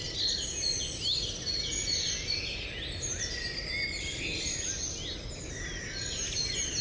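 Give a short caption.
Many birds singing and calling over one another, a dense chatter of short chirps and trills over a low, even background hiss.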